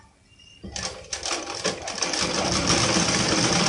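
Domestic sewing machine stitching through cotton fabric: after about a second of quiet and a few clicks, it picks up speed and runs steadily.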